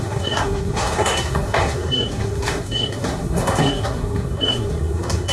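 Pulse oximeter beeping with each detected pulse, a short high beep a little more than once a second at a regular rate, over a steady low hum. Rustling and knocks of equipment being handled come and go, the sharpest about one and a half seconds in.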